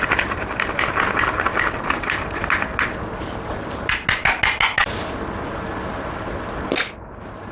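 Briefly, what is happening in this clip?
A stick scraping pressed blush powder out of a plastic compact in quick, repeated scratching strokes, with runs of rapid clicks.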